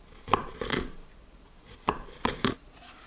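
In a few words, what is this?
knife chopping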